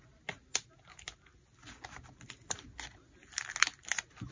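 Plastic binder pocket pages being handled: faint crinkling with scattered light clicks, and a busier patch of crinkling near the end.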